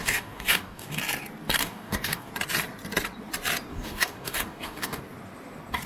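Hand tool scraping and digging into the ground, a quick run of rasping strokes about three a second that stops about four and a half seconds in, with one more scrape later.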